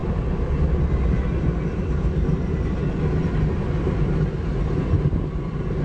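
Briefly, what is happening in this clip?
Freight cars of a manifest train rolling steadily past: the continuous rumble and rattle of steel wheels on the rails.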